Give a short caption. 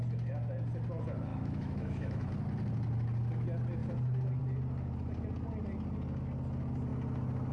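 Sherman M4A4 tank driving slowly past, its engine running with a deep, steady note, with voices around it.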